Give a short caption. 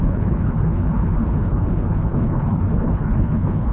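Steady tyre and engine noise of a Honda Fit cruising at expressway speed, heard from inside the car.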